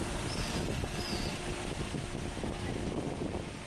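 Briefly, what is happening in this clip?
Ferrari 599 GTO's V12 engine running at low revs as the car crawls past in slow traffic: a steady low engine note over street noise.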